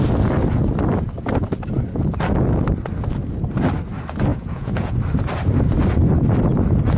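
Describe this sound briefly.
An eventing mare galloping cross-country over grass: a steady run of hoofbeats, heard from the rider's helmet camera.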